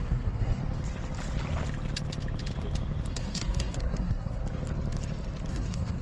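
A hooked garfish being reeled in on a spinning reel and lifted from the water, with irregular sharp ticks and splashy clicks in the middle seconds over a steady low rumble.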